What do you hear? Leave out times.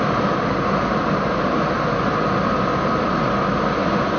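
JCB backhoe loader's diesel engine running steadily while the machine digs.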